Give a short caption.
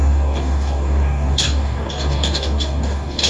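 Scattered light clicks and taps of a screwdriver and hands working at a ceiling fan's metal mounting canopy, over a low steady hum.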